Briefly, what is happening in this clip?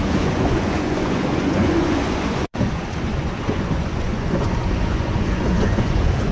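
Outboard engines of passing center-console boats running under way, their drone mixed with rushing wake and surf and heavy wind on the microphone.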